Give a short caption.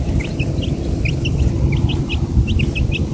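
Birds chirping in quick, continuous short high calls, over a steady low rumble.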